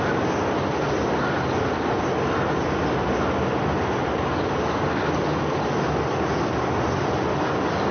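A whiteboard duster rubbing across a whiteboard as writing is wiped off, faint under a steady background hiss and low hum.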